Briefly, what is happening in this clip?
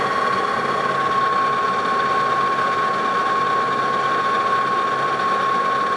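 Lodge & Shipley metal lathe running under power feed, its tool taking a cut along a steel shaft and turning it down to size. A steady high-pitched whine rides over the machine's running noise.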